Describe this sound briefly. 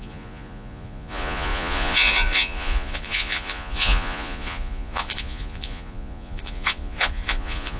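Small plastic food packets being handled and torn open close to the microphone: crinkling and tearing in several bursts.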